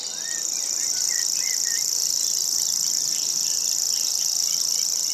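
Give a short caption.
Common grasshopper warbler reeling.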